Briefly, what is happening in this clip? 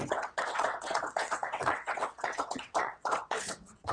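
Audience applause.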